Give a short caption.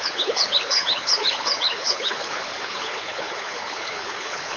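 Steady running water of a stream.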